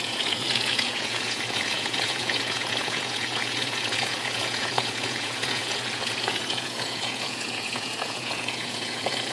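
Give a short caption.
Top-loading washing machine filling: water gushing steadily from the inlet into the drum, over a steady low hum.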